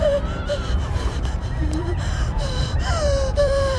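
A frightened young boy gasping and whimpering in short, shaky breaths, with a longer falling whimper near the end, over a steady low rumble.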